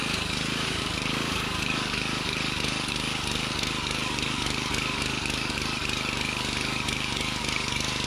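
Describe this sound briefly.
Small gas-engine garden tiller running steadily as its tines churn through the loose soil of a raised bed.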